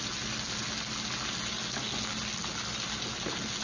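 Chicken breast fillets sizzling steadily in oil in a frying pan as they brown.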